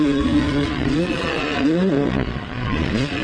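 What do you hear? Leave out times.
Yamaha YZ two-stroke motocross bike engine heard from on board, ridden at full throttle: the revs climb and drop again and again through gear changes.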